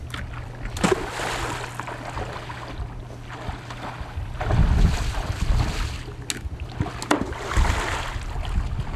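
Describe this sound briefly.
Shallow water sloshing and splashing as a person wades through it, with wind rumbling on the microphone in a few gusts.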